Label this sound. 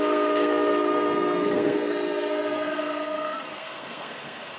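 train horn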